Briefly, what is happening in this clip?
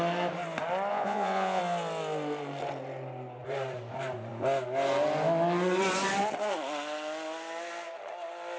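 Race Porsche 911 flat-six engine at full throttle, its pitch climbing and dropping sharply at each gear change as it accelerates hard up the road. The note holds steadier and quieter as the car pulls away.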